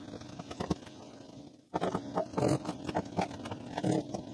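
Short plastic clicks and scrapes as poultry nipple waterers are twisted by hand into holes drilled in a plastic water barrel. The sounds come in a loose, irregular string, mostly in the second half.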